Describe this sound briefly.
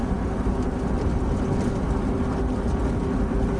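Opel Blazer SUV heard from inside the cabin at highway speed: the engine running steadily under load with road and wind noise, as the car gathers speed slowly from about 96 to 106 km/h.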